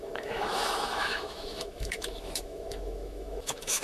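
Handling noise from an e-bike lithium-ion battery pack and its wired BMS board being moved and set down on a workbench: a rustle followed by several light, sharp clicks and taps.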